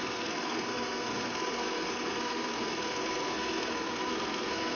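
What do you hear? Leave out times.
Home-movie film projector running steadily: an even mechanical whirr and clatter with a constant high tone.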